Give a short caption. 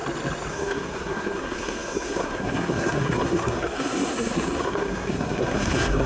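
Scuba regulator breathing heard underwater.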